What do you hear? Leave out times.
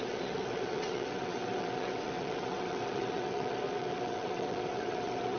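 Ice plant machinery running.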